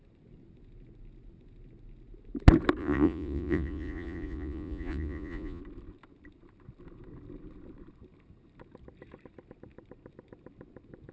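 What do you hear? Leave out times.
Rubber-band speargun fired underwater.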